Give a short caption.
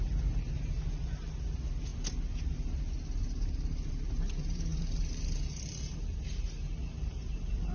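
Steady low rumble of a car driving slowly, with faint voices mixed in.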